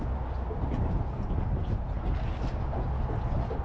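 Wind buffeting the microphone on an open boat: a steady, uneven low rumble with no clear pitch, and a few faint ticks.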